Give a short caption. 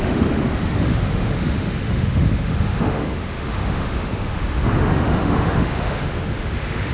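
Rough ocean surf breaking and washing in, a steady rumble with slow surges as waves come through, with wind buffeting the microphone.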